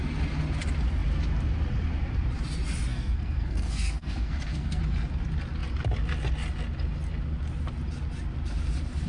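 Steady low rumble of a car idling, heard inside the cabin, with a single sharp click about six seconds in.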